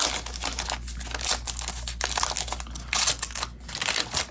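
Paper wrapper of a 1991 Fleer basketball card pack crinkling and tearing as it is peeled open by hand, a run of short, irregular crackles.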